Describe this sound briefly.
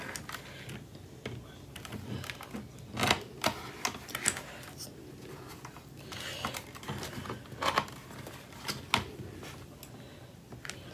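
Hand-handling and fitting together the parts of a ring light: scattered, irregular clicks, taps and knocks of the ring and housing, a few of them sharper than the rest.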